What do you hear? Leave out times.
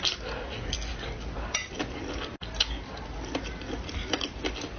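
Close-miked eating sounds: biting food off a bamboo skewer and chewing, a dense run of short wet clicks and smacks.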